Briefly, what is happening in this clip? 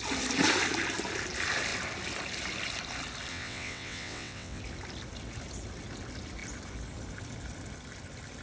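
Water trickling and splashing.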